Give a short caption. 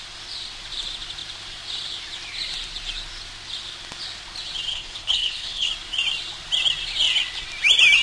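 Eurasian coot chicks peeping.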